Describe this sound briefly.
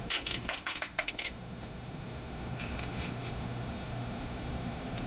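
Metal clinks and knocks of a tin can and spoon against a metal saucepan as canned vegetables and their juice are tipped and shaken out.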